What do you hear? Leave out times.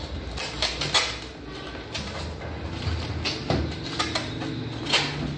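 Irregular clicks and knocks of a freezer's plastic evaporator cover and its clips being worked loose by hand, over a low steady hum.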